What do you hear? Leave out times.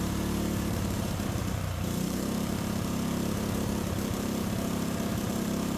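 The small engine of a portable generator, fitted with a Thunderstorm generator device, runs steadily under an electrical load. Its running note holds even throughout.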